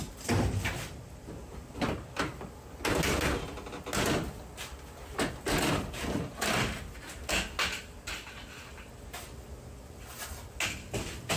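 Irregular knocks, bangs and clatters of demolition work, typical of siding being pried and torn off a wall; about a dozen hits, bunched in the middle, loudest a little past halfway, then a lull before a couple more near the end.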